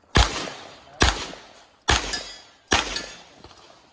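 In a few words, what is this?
pistol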